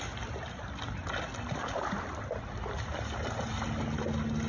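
Shallow creek water trickling, with small, scattered splashes in the middle stretch.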